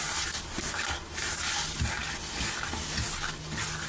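Hands kneading a soft, wet yeast dough in a plastic bowl: irregular sticky squishing and rubbing, with two soft low thumps about two and three seconds in.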